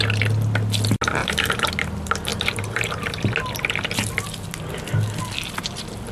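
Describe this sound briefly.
Water dripping and splashing into a plastic basin as a wet grated mash is squeezed and worked by hand, in quick irregular drips and small splashes.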